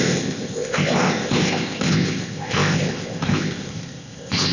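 A basketball bouncing on a hardwood gym floor: about seven thuds at uneven intervals, each ringing briefly in the hall.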